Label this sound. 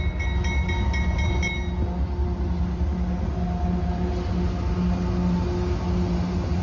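freight train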